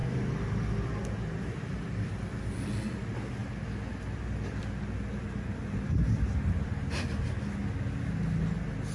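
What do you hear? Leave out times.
A steady low rumble of background noise.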